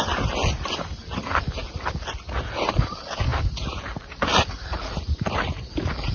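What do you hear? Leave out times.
Footsteps on a paved path, irregular crunching and scuffing, over a steady low rumble of wind and handling on the microphone.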